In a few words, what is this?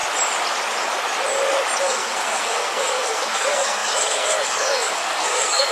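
birds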